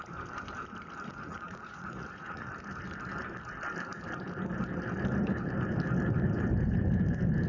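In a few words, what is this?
rain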